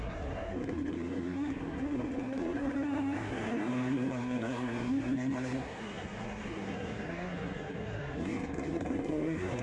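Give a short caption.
Two-stroke race quad engines revving up and dropping off over jumps and through corners on a dirt track, heard from a quad following close behind. The machine in front has an air-cooled 250R engine built by Robertson Racing.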